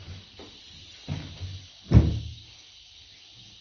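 Two dull knocks of kitchen handling, a soft one just over a second in and a louder, sharper one about two seconds in, with quiet between them.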